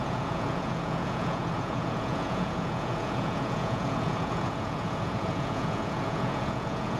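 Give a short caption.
International DT466 inline-six diesel engine of a 2006 International 4300 dump truck idling steadily.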